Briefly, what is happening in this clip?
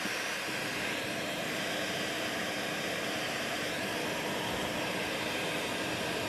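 Electric heat gun blowing steadily, a rush of hot air with a faint constant hum, heating a polyethylene repair strip and the kayak's plastic hull around the scupper hole until the plastic softens for welding.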